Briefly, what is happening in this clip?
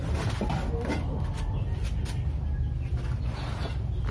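Scattered knocks, clicks and rustles of cardboard and metal table panels being handled.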